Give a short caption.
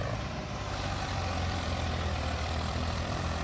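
Diesel tractor engines running steadily at low speed.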